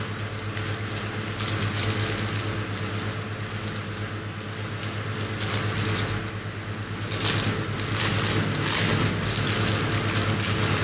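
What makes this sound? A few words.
plastic wrap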